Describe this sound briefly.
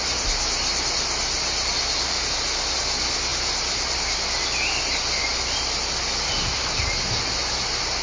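Steady high-pitched insect chorus of trilling crickets or similar insects, with a few short chirps now and then.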